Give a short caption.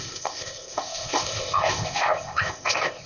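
Clear plastic bag crinkling and rustling in irregular bursts as it is handled around a cutting. Chickens cluck now and then in the background.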